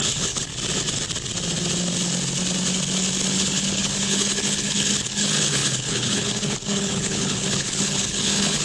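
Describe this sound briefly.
Motorcycle engine running at speed, its pitch stepping up and down several times as the revs change through the bends, under a steady loud rush of wind on the microphone.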